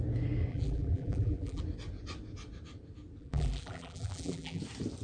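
Morkie puppy panting as she plays with a plush toy, with small clicks and a sudden thump about three and a half seconds in.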